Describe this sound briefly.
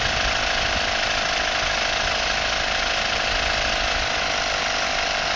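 Two 12V electric air compressors running steadily with an even motor hum, inflating the air beams of an inflatable tent. Wind gusts on the microphone underneath.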